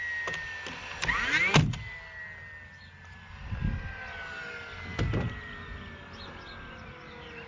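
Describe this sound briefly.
DeWalt framing nailer driving 3-inch galvanized nails into wooden siding boards. About five sharp shots, each preceded by a short rising whine, plus a few lighter knocks.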